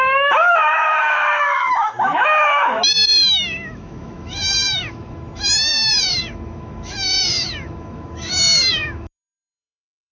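A beagle whines in long, wavering cries for about three seconds. Then a cat meows five times, each meow rising and then falling in pitch, about a second and a half apart.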